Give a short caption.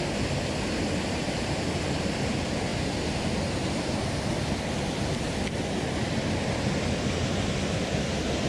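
Mountain stream water rushing over rocks: a steady, even rush of moving water with no break.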